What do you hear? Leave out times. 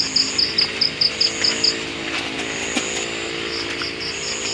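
Night insects, crickets, chirping.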